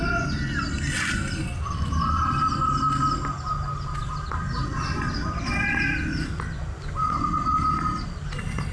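Birds calling and chirping on and off, with several short whistled and warbling calls, over a steady low rumble of outdoor background noise.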